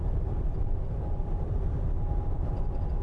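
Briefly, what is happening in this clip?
Semi truck cruising at highway speed, heard from inside the cab: a steady low engine drone and road rumble with a thin steady whine over it.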